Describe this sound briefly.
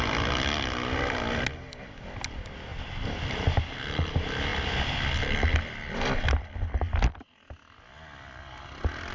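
Onboard sound of a Honda motocross bike's engine under race throttle, the pitch rising and falling as it revs up and shuts off, with rushing noise on the camera microphone.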